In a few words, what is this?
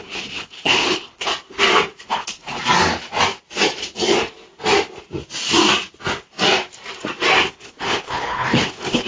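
dog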